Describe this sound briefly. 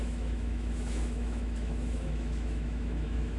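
Steady low hum and rumble of a room air-conditioning unit.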